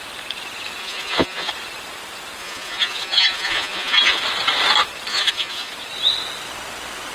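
Pine marten at the trail camera, scratching and knocking against the camera housing: a single sharp scrape about a second in, then a cluster of loud scrapes and knocks from about two and a half to five and a half seconds in.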